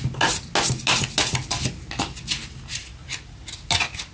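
A deck of oracle cards being shuffled by hand: a quick run of short card slaps and flutters for about the first two seconds, then a few scattered ones, the last a little before the end.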